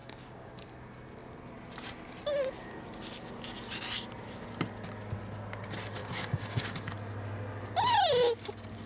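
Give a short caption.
Norrbottenspets puppy whimpering.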